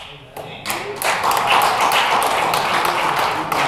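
Audience applauding: it starts just after the beginning, fills out within about a second, and begins to die away near the end.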